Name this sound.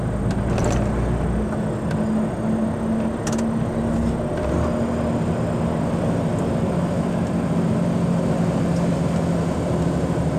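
car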